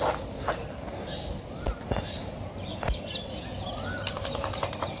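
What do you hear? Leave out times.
Outdoor ambience with faint bird chirps, broken by a few sharp clicks.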